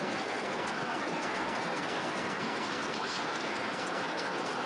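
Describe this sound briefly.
Steam locomotive under way, heard from right beside its driving wheels and running gear: a steady, dense rush of running noise with faint scattered clicks.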